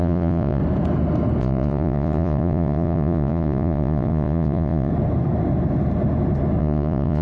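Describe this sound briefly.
Steady cabin roar of a Boeing 737-800 in cruise, heard inside the cabin at a window seat over the wing: rushing airflow mixed with the hum of its CFM56-7 engines.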